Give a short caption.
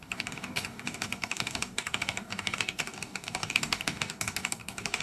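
Fast typing on a Razer BlackWidow mechanical keyboard with Kailh Orange tactile switches.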